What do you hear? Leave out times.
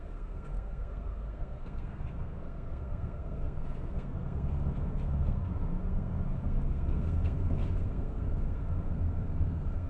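Ride noise inside a moving bus.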